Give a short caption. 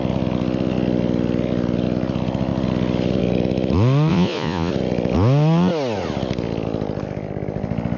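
Top-handle chainsaw idling steadily, revved up and let back down in short bursts.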